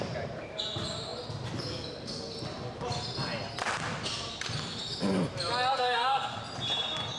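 Basketball being dribbled on a hardwood gym floor, with shoes squeaking and players calling out, echoing in a large sports hall. A high, wavering call stands out about five and a half seconds in.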